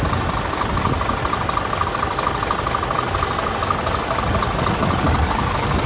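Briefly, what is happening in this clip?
Scania G360 truck's diesel engine idling steadily.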